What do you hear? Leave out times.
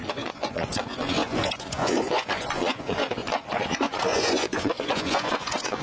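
Close-miked mouth sounds of eating sauce-coated enoki mushrooms: slurping, smacking and chewing in a dense run of quick, sticky clicks.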